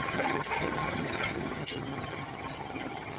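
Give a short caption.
Sonalika DI 745 III tractor's three-cylinder diesel engine running with a rapid, rattling diesel clatter.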